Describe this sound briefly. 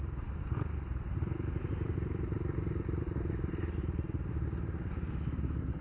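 Motorcycle engine running under way, heard from the rider's camera.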